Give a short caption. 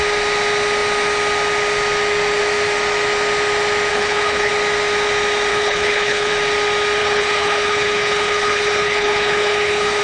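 The router spindle of a Yeti Smartbench CNC runs with a steady high whine and hiss as its V-bit carves lettering into vinyl-wrapped MDF.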